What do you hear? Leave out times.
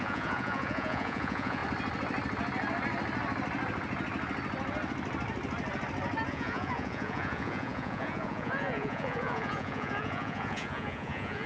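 Crowd hubbub: many people talking and calling out at once, a dense babble of overlapping voices, over a steady low hum.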